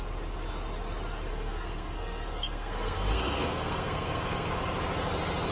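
Diesel engine of an International 9200i truck idling steadily, heard from inside the cab. There is a low thump about halfway through, and a short hiss of air near the end.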